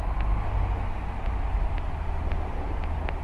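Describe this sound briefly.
A light aircraft's engine and propeller drone steadily in flight with a rush of wind over the microphone.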